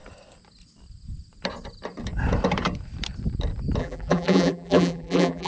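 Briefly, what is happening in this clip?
Short scraping rubs and knocks of metal on a galvanized steel roof ridge cap as a steel weathervane mounting bracket is handled.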